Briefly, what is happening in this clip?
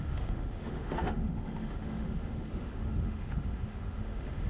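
Wind buffeting the microphone and tyre and road noise from a bicycle being ridden: a steady low rumble, with a couple of sharp clicks.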